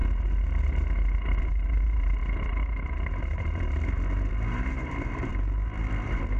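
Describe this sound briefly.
The 2022 Husqvarna TE300i's two-stroke single-cylinder engine running under way, its revs rising and falling as it is ridden, with heavy wind rumble on the bike-mounted microphone.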